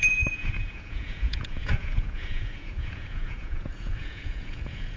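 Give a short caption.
Mountain bike riding fast down a dirt singletrack: a steady rush of tyre and trail noise with frequent knocks and rattles from the bike over bumps.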